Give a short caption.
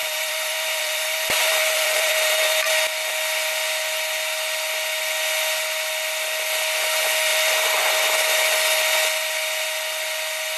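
Handheld grinder running steadily with a constant whine as it grinds down the cut-out steel, cleaning it up for a new insert.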